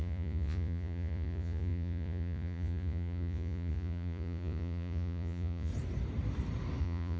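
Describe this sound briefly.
N700A Shinkansen running at speed, heard inside the passenger cabin.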